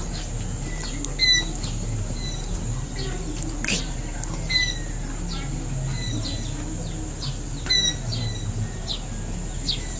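Birds chirping outdoors: scattered short, high calls and quick downward-sweeping notes, a few of them repeating every few seconds, over a faint, steady, high-pitched whine.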